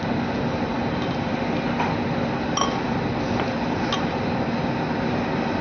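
Steady background machine noise with a faint hum, and a few light metallic clicks about two, three and four seconds in as the grease pump's metal parts are handled and turned by hand.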